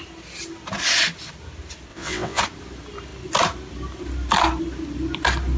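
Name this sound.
slime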